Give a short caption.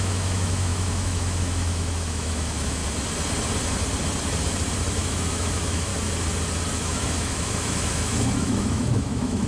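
Cessna 152's four-cylinder Lycoming engine running at low power with a steady hiss of rushing air on final approach.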